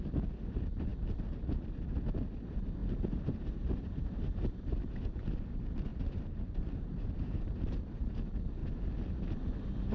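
Heavy wind buffeting on the microphone from a motorcycle cruising at steady road speed, with the Yamaha XSR900's three-cylinder engine running underneath it.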